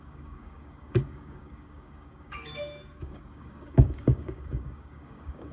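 Large stiff art prints handled over a boxed book: a sharp click about half a second in, then a run of dull knocks and taps as one print is put aside and the next lifted. Between them comes a brief high ringing tone.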